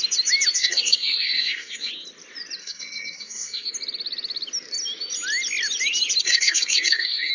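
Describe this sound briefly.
Several songbirds singing together, a dense chorus of rapid trills and chirps over a faint low hiss.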